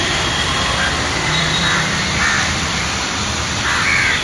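A crow cawing several times in short, harsh calls, a few about two seconds in and another near the end, over steady background noise.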